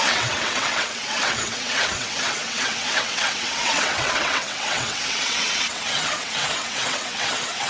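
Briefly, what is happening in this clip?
Handheld electric angle grinder with an abrasive disc grinding and sanding a large wooden workpiece: a continuous rough, hissing grind with the motor's whine faintly wavering in pitch.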